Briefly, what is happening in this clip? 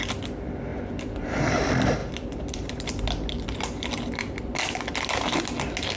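Hands rummaging through blind-bag toy packets in a plastic basket: crinkling and rustling packaging.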